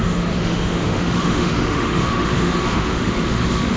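Steady background hum and hiss of a shop interior, even throughout, with a low drone and a faint thin tone and no distinct events.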